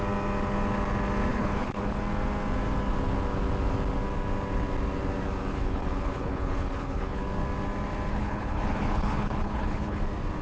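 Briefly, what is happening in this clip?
Snowmobile engine running at trail speed, loud and steady over a low rumble.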